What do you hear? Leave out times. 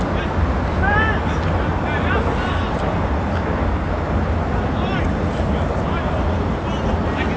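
Soccer pitch ambience: players' distant shouts and calls over a steady low rumble, with scattered short high calls.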